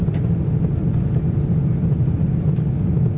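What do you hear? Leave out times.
Steady, loud cabin rumble of a Boeing 777-200ER, its Rolls-Royce Trent 895 engines and airflow heard from inside the cabin.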